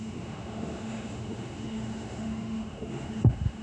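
Marker writing on a whiteboard, faint under a steady low electrical hum, then a single dull thump about three and a half seconds in.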